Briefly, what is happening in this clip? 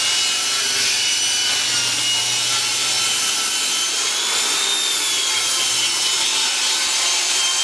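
A saw cutting through wood, a continuous rasping with a thin, wavering high whine over it.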